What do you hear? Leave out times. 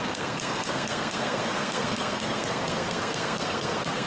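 Mountain stream rushing steadily.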